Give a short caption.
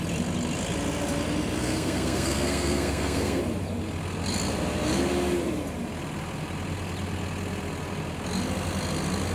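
Diesel engine of a Case 580M backhoe loader running as the machine is driven.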